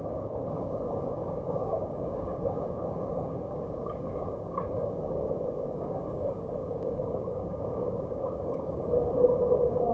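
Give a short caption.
Underwater sound of an underwater hockey game, muffled through a camera's waterproof housing: a dull, steady wash of water noise from swimmers and fins, with scattered knocks and thumps.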